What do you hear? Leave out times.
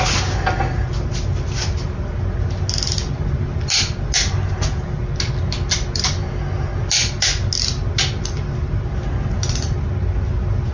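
Torque wrench clicking as each cylinder-head bolt on a Ford 428 FE big-block reaches its set torque.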